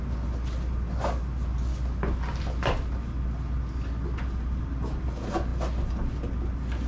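Handling noises: about five short knocks and clunks spread through, the loudest about three seconds in, over a steady low hum.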